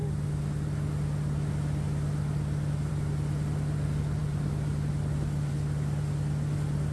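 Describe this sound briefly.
Boat engine running steadily under way, with water rushing in the wake.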